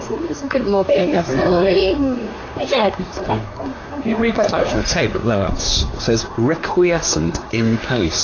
Efford Walk Two: Garden of rest - Garden of rest